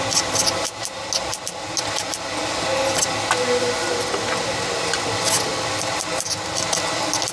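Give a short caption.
Kitchen knife striking a bamboo cutting board.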